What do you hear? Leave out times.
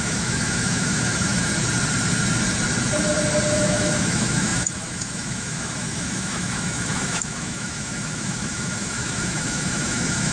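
Steady background hiss with a faint steady tone and a low hum.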